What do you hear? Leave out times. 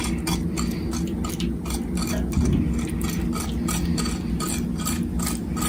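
Utensil scraping and clicking against a ceramic mixing bowl as a thick butter and brown sugar syrup is poured and scraped out into a loaf pan.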